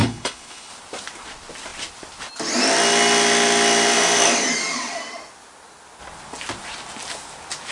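An electric pressure washer running: a motor whine with a spray hiss starts about two and a half seconds in, runs steadily for about two and a half seconds, then winds down. A few knocks at the start.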